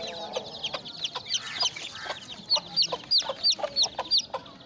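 Aseel chicks peeping: a run of loud, high, downward-slurred peeps, two or three a second, loudest in the second half, with chickens clucking lower underneath.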